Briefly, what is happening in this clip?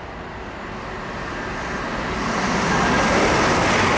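A train passing on the line.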